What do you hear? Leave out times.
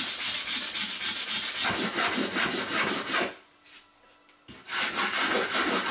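Metal pocket-knife liner plates rubbed by hand against coarse sandpaper in fast back-and-forth scraping strokes.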